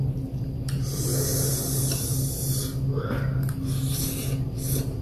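A man's heavy, noisy breathing and sniffing against the burn of very spicy instant noodles, with one long breath starting about a second in, then a slurp as he sucks up a forkful of noodles. A low steady hum runs underneath.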